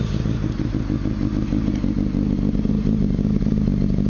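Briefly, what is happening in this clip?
2002 Honda Hornet 600's inline-four engine, breathing through a Danmoto GP Carbon aftermarket exhaust, idling and being blipped.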